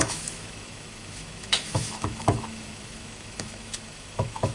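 Light taps and knocks of a clear acrylic stamp block being dabbed on an ink pad and pressed onto cardstock: a handful of short, faint clicks scattered through, some in quick pairs.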